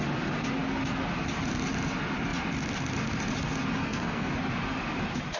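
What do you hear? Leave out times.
A truck-mounted crane's diesel engine runs steadily while the hydraulic boom holds and moves a hanging truck engine.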